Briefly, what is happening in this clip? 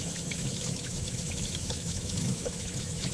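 Water running from an outdoor faucet and splashing over a cleaned blue crab held in the hands, rinsing out its body into a utility sink. It is a steady splashing hiss with a few small clicks.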